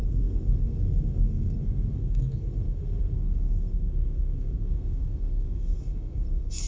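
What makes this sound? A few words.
car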